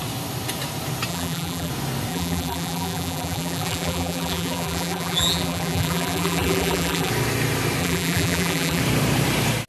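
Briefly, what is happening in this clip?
Steady low hum and hiss of background noise around a street noodle cart, broken by a few sharp clinks of bowls and spoons being handled.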